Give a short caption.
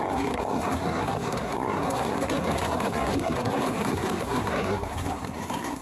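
RC scale crawler truck grinding over loose gravel and rock, its tyres crunching and scattering the stones in a dense clatter.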